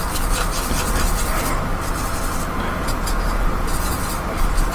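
Paintbrush bristles scratching and rubbing as gouache is mixed in a plastic palette and brushed onto paper: a soft, scratchy rubbing.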